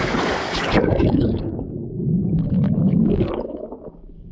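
A grown man jumping into a lake: a loud splash as he hits the water, then about three seconds of muffled churning and gurgling water heard from at or below the surface as he swims, fading near the end.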